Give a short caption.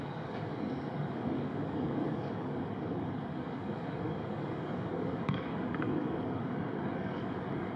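Airplane engine noise at an airport, first a steady distant rumble.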